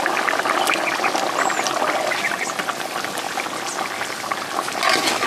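Thick pork curry boiling in a large metal pot, a dense patter of small bubbling pops, with a brief louder noise about five seconds in.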